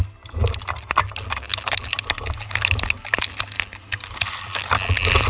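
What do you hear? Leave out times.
Rumble of wind and handling on the microphone of a pole-mounted action camera, broken by frequent knocks and taps as branches and rain hit its housing.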